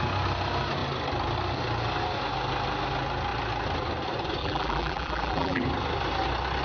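Belarus 510 tractor's diesel engine running steadily while it works a front loader, driving up to a trolley with the bucket raised to tip its load.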